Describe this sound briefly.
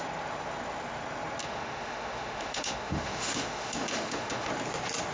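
Clicking on a laptop.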